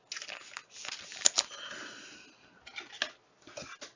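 Trading cards being handled and slid against one another: light clicks and ticks, with a soft sliding rustle and a sharper click about half a second in.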